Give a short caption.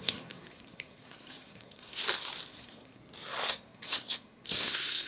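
Plastic cling film pulled off its roll, torn and crinkled as it is stretched over the dough balls, in several hissy crackling bursts.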